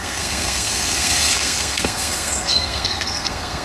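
Woodland birds calling with several short, high whistled notes in the second half, over a soft hiss. A single sharp click sounds about two seconds in.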